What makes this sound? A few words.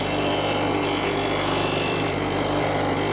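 bench grinder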